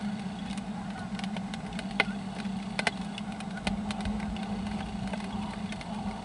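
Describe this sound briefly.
Steady low mechanical hum, engine-like.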